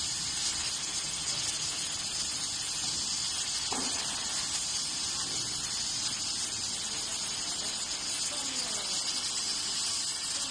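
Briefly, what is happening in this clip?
Fiber and CO2 laser cutting machine cutting plywood, giving a steady, even hiss.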